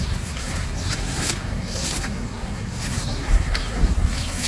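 Siamese mother cat making a few soft, short calls, calling her kittens to nurse, among scattered light clicks and rustles.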